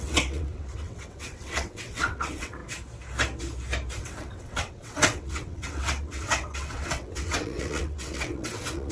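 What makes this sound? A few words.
hair comb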